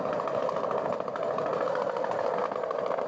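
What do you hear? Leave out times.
Skateboard wheels rolling steadily over rough asphalt.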